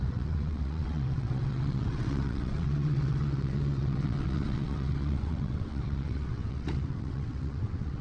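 A motor vehicle's engine running on the street, a low hum that swells about two and a half seconds in and then eases off. A single sharp click about six and a half seconds in.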